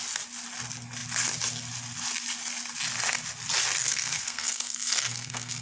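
Bubble wrap around a parcel being handled and crinkled by hand, an irregular crackling with many small clicks.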